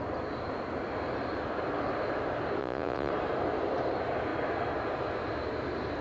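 Distant Airbus A400M's four Europrop TP400 turboprop engines running steadily at idle with the aircraft standing still: an even rumbling rush with a faint high whine.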